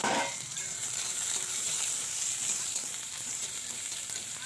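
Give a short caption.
Sliced onions and green chilli sizzling in hot oil in a metal kadai, with a steady hiss.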